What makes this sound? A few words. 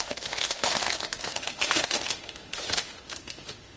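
foil wrapper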